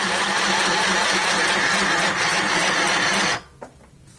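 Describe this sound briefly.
Plastic clicks and knocks from handling a small battery/adapter-powered mini sewing machine.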